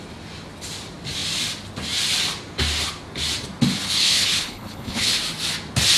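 Hands sliding and smoothing a paper template sheet over a 9mm MDF board: a string of short swishing rubs, roughly one a second, with a few light knocks in between.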